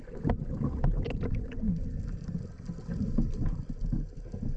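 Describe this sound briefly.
Muffled underwater sound picked up through a camera housing: water rushing and sloshing over it with irregular low thumps as it moves, and occasional sharp clicks.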